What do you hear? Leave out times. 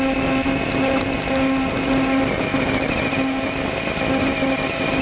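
Motor and drivetrain whine of the Tonka Summit RC truck driving over grass, heard through its onboard camera, with a steady hum that breaks off briefly several times over a rough rumble from the chassis and tyres.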